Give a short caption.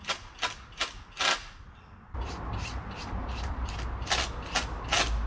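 Cordless impact driver driving screws through plastic water pipe into a wooden batten.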